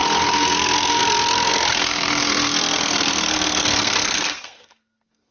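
Cordless DeWalt impact wrench hammering loudly for about four and a half seconds, then stopping abruptly, as it breaks loose the high-torque, Loctited flywheel nut on the crankshaft of a Ducati two-valve engine.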